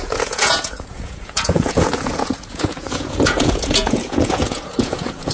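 Irregular knocks and clicks, bunched in short clusters, with a falling pitched call trailing off at the very start.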